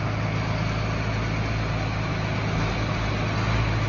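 Diesel engines of a John Deere 4955 and a Case IH 1455 tractor idling together with a steady low hum, before a tug-of-war pull.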